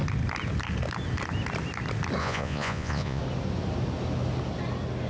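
Light, scattered applause from a few spectators, about three or four claps a second, over a murmur of crowd voices. The clapping stops abruptly a little past the halfway point.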